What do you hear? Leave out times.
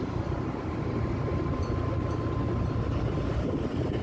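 Steady city street traffic heard from a moving bicycle: a low rumble of engines and tyres.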